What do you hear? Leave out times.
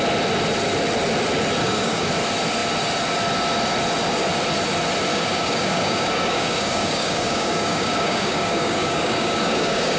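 F-35A Lightning II's F135 turbofan running at ground idle: a steady jet rush with constant high whines over it.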